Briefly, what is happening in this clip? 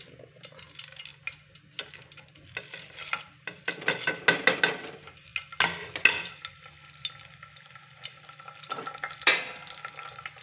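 Whole garam masala spices frying in hot oil in a pressure cooker, with a steel ladle knocking and scraping against the pot as they are stirred.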